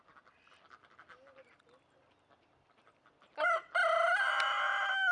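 Barred rooster crowing once, about three and a half seconds in: a short opening note followed by a long held cock-a-doodle-doo that cuts off near the end. Before it, only faint sounds.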